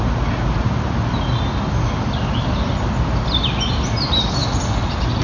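Outdoor ambience: songbirds giving several short, sweeping chirps, most of them in the middle, over a steady low rumble.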